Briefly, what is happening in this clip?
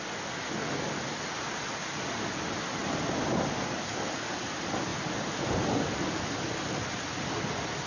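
Heavy downpour of a summer thunderstorm: rain hissing steadily and loudly.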